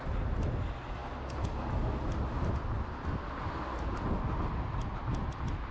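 Footfalls of a runner on a concrete pavement, picked up by a GoPro carried on the run, with wind rumbling on the microphone and road traffic going by; a car passes about three and a half seconds in.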